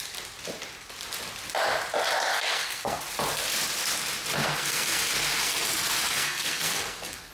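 Plastic wrapping and cardboard packaging rustling and crinkling while steel desk-frame parts are handled, with scattered knocks and taps. The rustling starts suddenly about one and a half seconds in and dies down shortly before the end.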